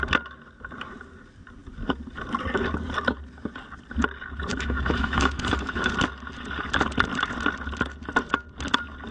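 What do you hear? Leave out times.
Mountain bike ridden fast over a rough dirt forest trail: a heavy low rumble of wind buffeting the action-camera microphone, with constant rattling and clatter from the bike and tyres on the bumpy ground.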